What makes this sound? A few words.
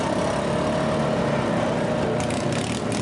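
lawn mower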